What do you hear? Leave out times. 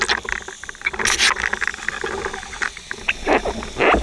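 Underwater water noise picked up by an action camera in its waterproof housing.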